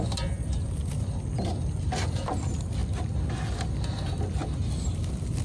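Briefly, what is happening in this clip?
Steady low rumble, with scattered rustles and short clicks as a green nylon mesh fish trap is pulled open and handled by hand.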